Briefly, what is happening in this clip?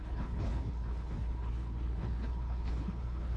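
Yamaha outboard motor running steadily, driving a small aluminium runabout along, with a low drone, a thin steady whine and the rush of wind and water.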